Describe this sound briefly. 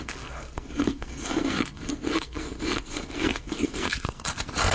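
Crisp crunching as a person bites and chews frozen snowballs of dry, powdery refrozen ice.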